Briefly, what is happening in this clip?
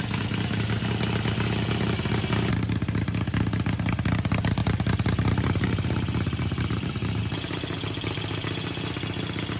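1946 Harley-Davidson 45 WR flathead V-twin race engine running steadily.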